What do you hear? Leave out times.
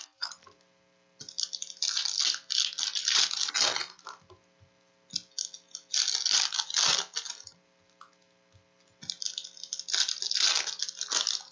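Foil trading-card packs being torn open and crinkled by hand, one pack after another.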